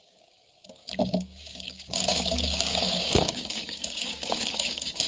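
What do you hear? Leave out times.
Dry, grainy concrete crumbled by hand, its grit and powder streaming onto the bottom of a steel bucket in a continuous rushing hiss.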